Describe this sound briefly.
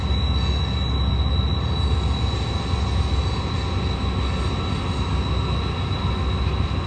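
Train rolling past on a sharp curve.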